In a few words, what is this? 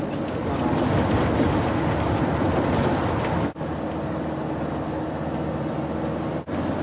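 car interior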